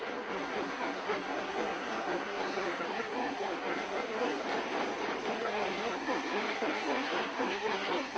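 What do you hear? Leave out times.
A train's wagons rolling past, their wheels clattering rhythmically over the rail joints.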